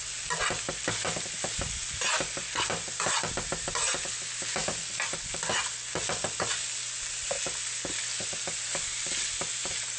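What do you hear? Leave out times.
Napa cabbage, carrot and hot dog slices sizzling in a frying pan while being stir-fried, with a steady hiss. The utensil scrapes and knocks against the pan in many short, irregular strokes.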